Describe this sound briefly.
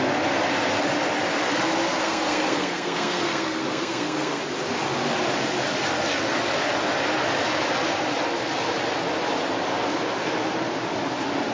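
A field of oval-track race cars running together at speed, several engines at once, loud and steady, their notes rising and falling as cars go past.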